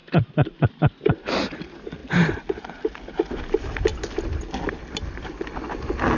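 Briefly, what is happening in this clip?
Mountain bike riding down a wet, rough trail: tyres rumbling and crunching over roots and stones, with the bike rattling and clicking throughout.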